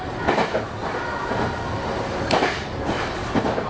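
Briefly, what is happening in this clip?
Meitetsu electric commuter train running along the line, heard from inside the car at the front: steady running noise with irregular clacking of the wheels over rail joints.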